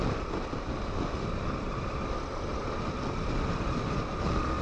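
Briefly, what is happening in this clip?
Yamaha Lander 250 single-cylinder four-stroke engine running steadily while riding in traffic, heard from a helmet-mounted camera with heavy wind and road noise over it.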